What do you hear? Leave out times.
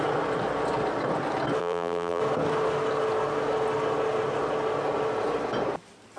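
Knocks and clatter as a bowl is emptied into a steel machine.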